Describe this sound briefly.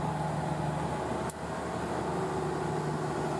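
CC 201 diesel-electric locomotive (a GE U18C) running steadily as it moves a rake of coaches at shunting speed. Sharp clicks come now and then, from the wheels passing over rail joints.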